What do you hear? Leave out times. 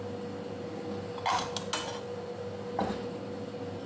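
A perforated metal skimmer clinking and scraping against a stainless steel pot as rice is scooped and turned.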